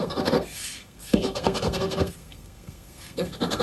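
Round scratcher disc scraping the coating off a Scrabble Cashword scratch card in faint bursts of quick strokes. There are two bursts about a second each, then a pause of about a second before the scratching starts again near the end.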